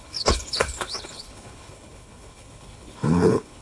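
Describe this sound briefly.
A striped temari hand-ball bouncing on packed earth.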